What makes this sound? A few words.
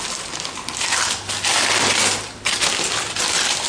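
plastic wrapping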